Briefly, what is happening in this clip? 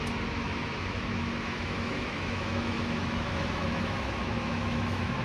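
Steady hum of a small car's engine idling.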